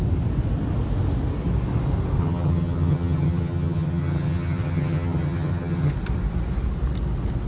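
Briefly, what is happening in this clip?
Car cabin sound as the car drives away at low speed.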